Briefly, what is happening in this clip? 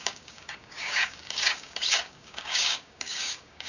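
Resin diamond-painting drills rattling and sliding in a plastic drill tray as it is tilted and shaken. A few sharp clicks come first.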